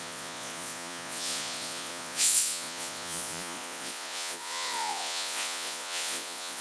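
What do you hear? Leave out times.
Hand lever blade cutter chopping bundles of paper firecracker tubes.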